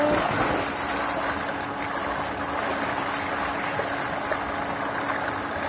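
Water gushing steadily from an irrigation well's outlet pipe into a round concrete tank, churning and splashing, with a steady low hum underneath. A man's voice calls out briefly near the start.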